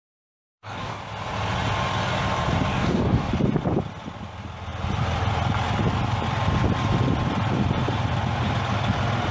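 Detroit Diesel Series 60 14.0 L straight-six turbo diesel in a semi truck, running steadily. The sound cuts in abruptly about half a second in and dips briefly near the middle.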